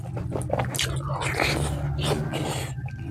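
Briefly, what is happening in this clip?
Close-miked chewing of rice and spicy pork ribs eaten by hand, with many short wet mouth clicks and smacks throughout.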